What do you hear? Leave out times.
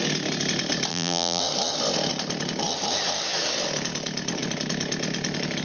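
Husqvarna 55 Rancher two-stroke chainsaw engine running.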